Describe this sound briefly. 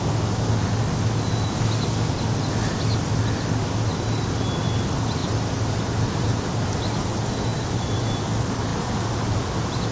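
Outdoor ambience: a steady low hum with faint, short, high-pitched bird chirps scattered throughout.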